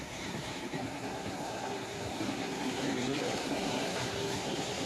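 Surf washing and breaking against a rocky shoreline: a steady rush of water noise.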